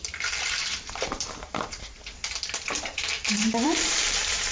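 Mustard and cumin seeds crackling and popping in hot oil in an aluminium kadhai. About three and a half seconds in, chopped onions go into the oil and set off a loud, steady sizzle.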